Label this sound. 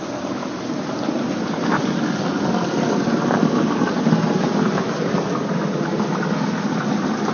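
waterfall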